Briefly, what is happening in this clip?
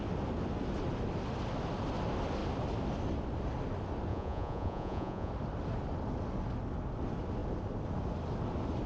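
Steady road and wind noise of a car driving at speed, an even rush with no pitch to it that holds unchanged throughout.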